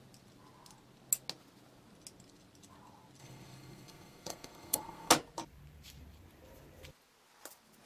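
Scattered sharp metal clicks and clinks as pliers grip and work on a small clamp-on bench vice. The loudest click comes about five seconds in, and there is a quick run of small clinks near the end.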